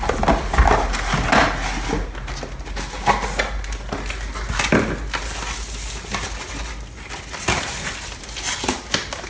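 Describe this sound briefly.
A camera's white protective wrapping crinkling and rustling as it is handled and pulled off, with scattered light clicks and knocks of packaging.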